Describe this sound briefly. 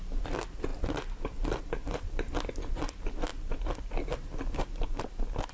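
Close-miked biting and crunching of frozen basil-seed ice balls: many crisp cracks between the teeth, with chewing.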